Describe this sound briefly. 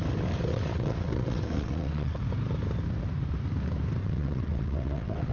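Trail motorcycle engines running over a steady low rumble, their pitch rising and falling as they rev.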